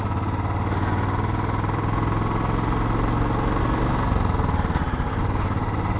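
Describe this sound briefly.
Motorcycle engine running steadily at low speed as the bike is ridden, heard from the saddle, with a fine even pulse.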